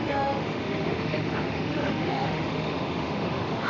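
Background voices of other people talking over a steady low hum of idling vehicle engines.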